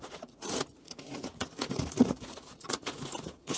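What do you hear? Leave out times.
A knife cutting through packing tape and plastic wrap on a cardboard parcel, with crinkling and tearing of the wrapping.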